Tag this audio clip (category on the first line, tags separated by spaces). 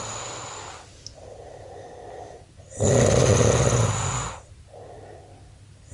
Sound effects > Human sounds and actions
nasal snoring rest male nap man snore bedroom sleeping sleep night